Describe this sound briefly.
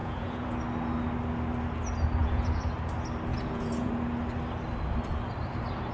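Two small metal-tube wind chimes hanging in a lemon tree, ringing now and then in a light breeze.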